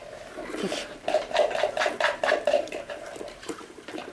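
Stainless steel puppy food bowl clinking and rattling quickly, about six clinks a second for a couple of seconds, as a puppy eats from it.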